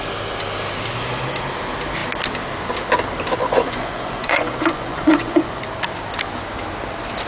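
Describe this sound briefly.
Mechanical pendulum wall clock ticking.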